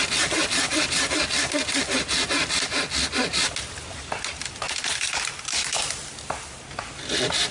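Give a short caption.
Folding hand saw cutting through a dead tree limb in quick, even push-pull strokes, the teeth rasping through the wood.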